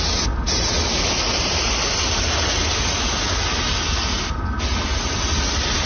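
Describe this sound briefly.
Airbrush spraying at about 20–25 psi.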